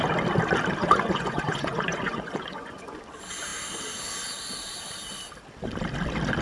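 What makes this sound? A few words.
scuba regulator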